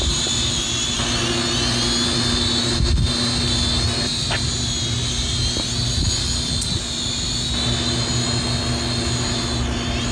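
Small drone's propellers whining steadily in flight, the high pitch wavering slightly, over a low wind rumble; a short thump about three seconds in.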